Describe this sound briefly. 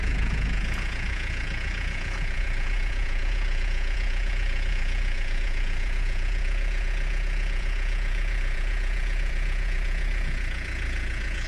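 A vehicle engine idling steadily.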